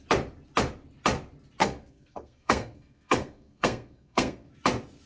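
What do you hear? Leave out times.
Steel pliers used as a hammer, striking a knockout on a steel breaker-box enclosure to punch it out: a single knock.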